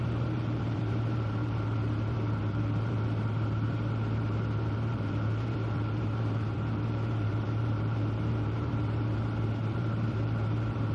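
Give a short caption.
Piston engine and propeller of a single-engine light airplane running steadily in flight, heard inside the cabin as a loud, even drone with a strong low hum.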